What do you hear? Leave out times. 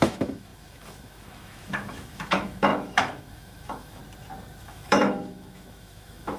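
Steel shovel scraping and clanking against metal while smokebox ash (char) is shovelled out of a steam locomotive's open smokebox into a metal tray. Irregular knocks and scrapes.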